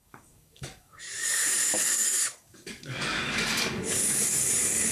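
Two long hissing draws of air through a dripping atomizer fired on a micro Clapton helix zipper coil, the first about a second and a half long, the second about three seconds.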